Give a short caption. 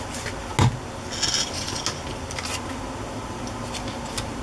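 Small clicks and paper handling on a cutting mat.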